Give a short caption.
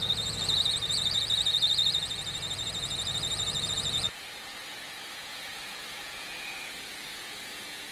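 Car engine's fan belt squealing: a high-pitched, fast-warbling squeal over the low running of the engine.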